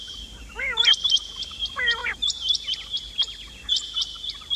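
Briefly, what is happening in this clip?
Female quail calling.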